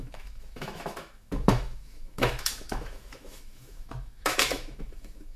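Hands handling and opening a cardboard trading-card box: a handful of short rustles and scrapes of cardboard and packaging.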